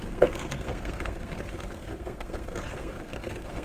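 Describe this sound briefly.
Rain drops hitting the roof and windows of a car, heard from inside the cabin: many small irregular hits with a few louder single drops.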